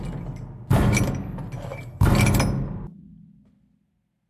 morley knocks echo
For the 2021 production of Christmas Carol I created an enhance version of Marley knocking. The knock is enhanced with a piano note and a chain. This version adds echo.